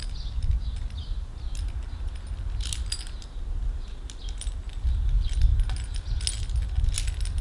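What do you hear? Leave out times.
Steel chain links clinking and rattling irregularly as the chain on a homemade stone kettlebell is handled and lengthened, over a steady low rumble.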